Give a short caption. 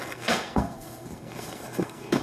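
Cardboard box and plastic packaging handled during unboxing: scattered rustling and crinkling with a few light knocks.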